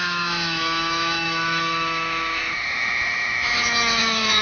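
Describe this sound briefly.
Dremel rotary tool with a small burr bit grinding hairline cracks out of fiberglass gel coat.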